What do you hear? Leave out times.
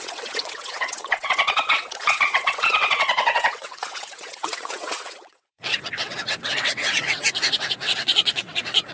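A sequence of animal sounds: first gulls calling over a steady hiss.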